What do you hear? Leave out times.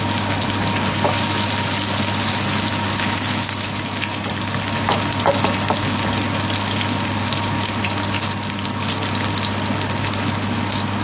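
Minced-meat patties (shammi kebabs) shallow-frying in hot oil in a frying pan, a steady dense sizzle and crackle.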